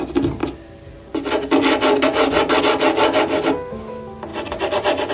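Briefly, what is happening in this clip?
Plastic squeeze bottle of diluted gel stain pressed to the edge of bare wood and squeezed, its tip rasping on the wood as the stain spurts out, in about four bursts.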